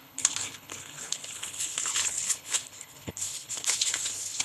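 A small sachet of vanilla sugar crinkling and crackling irregularly in the hands as it is opened.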